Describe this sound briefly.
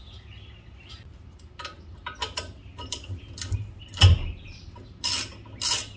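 Hand ratchet wrench clicking in repeated strokes as bolts on a car's front brake are loosened.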